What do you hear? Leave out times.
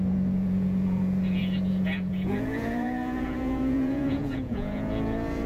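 K24-swapped 8th-gen Honda Civic Si's four-cylinder engine heard from inside the cabin in a highway roll race. It pulls with slowly rising revs.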